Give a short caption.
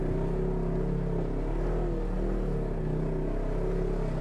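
Polaris side-by-side UTV engine running while driving a rocky dirt trail, heard from onboard, its pitch rising and falling with the throttle.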